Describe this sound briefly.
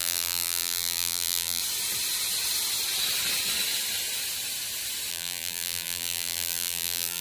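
Steady hiss of high-pressure steam jetting from the two spray guns of a STEAMJET FX1-E double-hose steam car-wash machine.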